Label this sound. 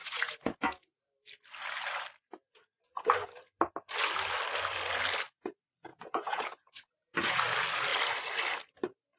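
pouring water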